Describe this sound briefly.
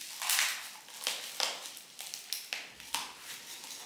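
Packaging rustling and crinkling in a run of short bursts as an item is unwrapped by hand.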